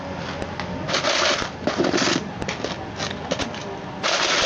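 Handling noise of a plastic jerry can and its hose: three short bursts of rustling and crackling, with a few light clicks between them.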